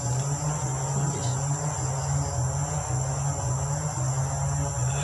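Forest insects droning: a continuous high-pitched ringing, with a low, uneven hum beneath it.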